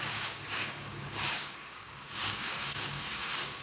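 Chalk rubbing on a chalkboard in a run of short, faint strokes as lines are drawn, with a brief pause about one and a half seconds in.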